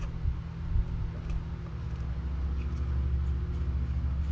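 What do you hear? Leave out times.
Small screws, hex driver and hard plastic and carbon parts clicking and tapping against the buggy's chassis plate as screws are started by hand. The clicks come irregularly, a few louder knocks among them, over a steady low hum.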